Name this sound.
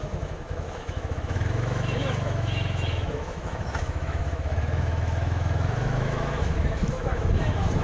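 motorcycle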